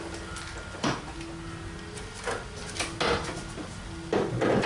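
A few sharp metal clunks and knocks from handling the raised bonnet of a 2001 Toyota Yaris Verso: one about a second in, a louder one about three seconds in, and a quick cluster of three near the end.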